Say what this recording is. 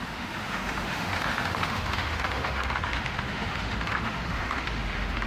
Soundscapes > Urban
Car passing Recording 37
Road, Cars, Transport